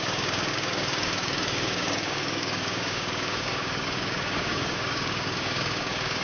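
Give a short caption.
Small boat engine running steadily at a constant speed, carrying the boat along.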